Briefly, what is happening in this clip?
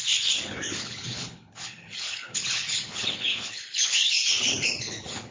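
Small caged pet parrots chirping and chattering without pause.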